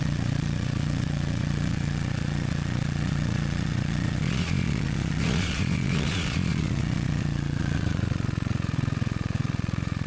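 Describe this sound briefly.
BMW R 1250 RS's 1254 cc boxer twin, just started, idling through its original silencer and given repeated short throttle blips.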